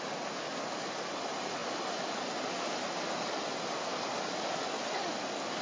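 Mountain river rushing over boulders in whitewater rapids: a loud, steady rush of water.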